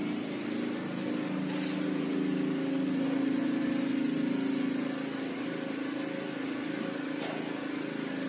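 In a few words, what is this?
electric motor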